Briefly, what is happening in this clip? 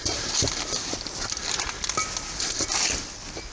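Clear plastic bag crinkling and rustling as old and new rear brake discs are handled and shifted on it.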